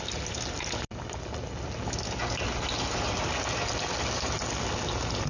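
Cassava-batter fritters deep-frying in hot oil: a steady sizzle with small crackling pops. A single thump near the end.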